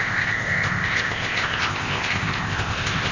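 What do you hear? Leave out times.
HO scale model freight train rolling along sectional track: a steady whir with many small clicks from the wheels on the rails.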